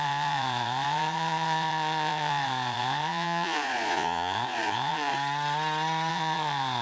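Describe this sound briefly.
Two-stroke chainsaw held at high revs.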